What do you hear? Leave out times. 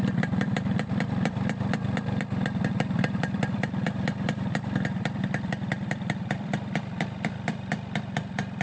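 Yamaha RX115's single-cylinder two-stroke engine idling steadily at the tailpipe.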